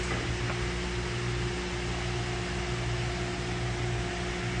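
Steady electric motor hum of a stainless-steel drum-handling post lift as it moves the drum and mill into position, with a couple of faint ticks about half a second in.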